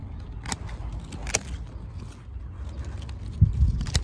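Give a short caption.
Hand shears snipping rose stems.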